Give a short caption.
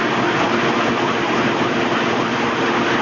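Fire engine's diesel engine and road noise heard inside the cab at highway speed: a loud steady roar with a constant low hum underneath.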